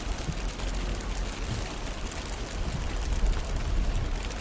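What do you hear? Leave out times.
Heavy rain falling on a car's windshield and roof, heard from inside the moving car, over a steady low rumble from the car on the wet road.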